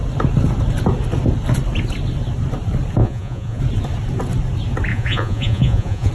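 Four-day-old ducklings peeping softly in scattered short calls, with a quick run of rising peeps near the end. A single sharp thump about halfway through is the loudest sound, over a steady low hum.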